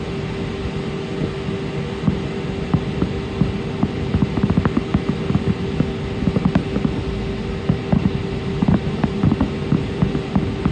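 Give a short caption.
Fireworks display going off.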